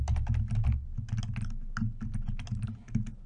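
Fast typing on a computer keyboard: a quick run of keystrokes that stops about three seconds in.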